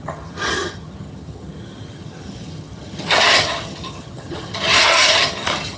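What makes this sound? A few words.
cutlery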